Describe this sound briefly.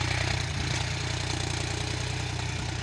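Farm tractor's diesel engine running steadily under load while pulling a disc harrow through the soil, a continuous low hum.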